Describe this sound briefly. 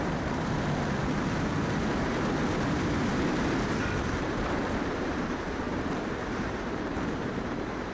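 Onboard recording of an RC model airplane in flight.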